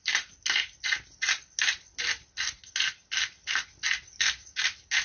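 Hand-twisted pepper mill grinding pepper over a cooking pot, with even, rasping ratchet strokes about two and a half to three a second.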